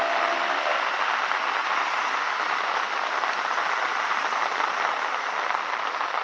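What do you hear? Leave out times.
Steady hiss of heavy rain falling.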